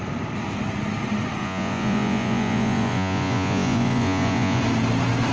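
Diesel engine of a heavily loaded Mitsubishi Fuso truck labouring through deep mud: a steady low engine drone that grows louder as the truck comes closer.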